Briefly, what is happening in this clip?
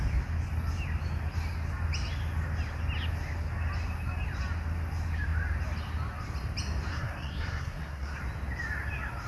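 Outdoor garden ambience: scattered short bird calls over a steady low rumble, with two louder short calls in the later part.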